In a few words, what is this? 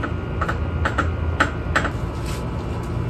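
hand tools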